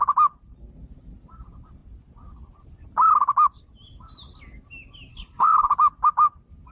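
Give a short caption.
Zebra dove (perkutut) singing.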